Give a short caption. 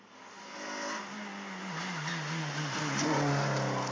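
Renault Clio Cup race car's engine revving hard as it passes. Its pitch climbs through each gear and drops at the shifts and when braking for bends.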